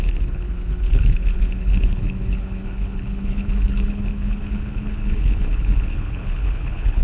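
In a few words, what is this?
car engine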